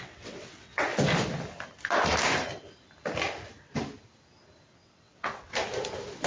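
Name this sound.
footsteps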